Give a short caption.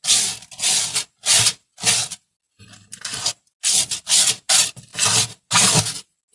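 Granular aquarium soil being spread over the tank bottom.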